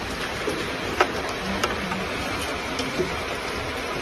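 Light rain in the bush: a faint steady hiss with scattered drops ticking and pattering, a few sharper single ticks standing out, the clearest a little over a second in.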